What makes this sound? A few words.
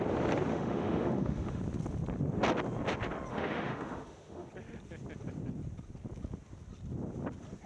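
skiing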